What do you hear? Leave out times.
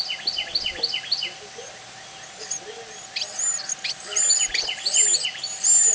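Nestling songbirds begging in the nest with thin, high chirps.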